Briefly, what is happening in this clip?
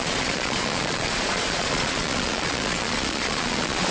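Sai Yok Noi waterfall: water pouring and splashing in a steady rushing noise.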